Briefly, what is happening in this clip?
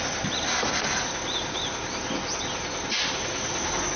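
A diesel route bus running close by on a wet road.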